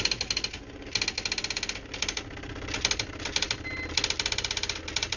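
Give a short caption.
Dot-matrix impact printer printing.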